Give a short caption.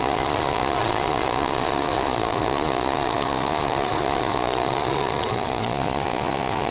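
Steady rush of air around a glider's canopy during an aerotow, mixed with the constant drone of the tow plane's engine ahead.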